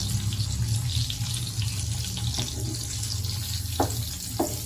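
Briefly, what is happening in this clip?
Sliced ham and pork belly sizzling in a ridged grill pan: a steady hiss with fine crackling of spitting fat over a low rumble.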